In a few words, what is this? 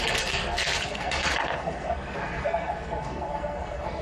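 snack wrapper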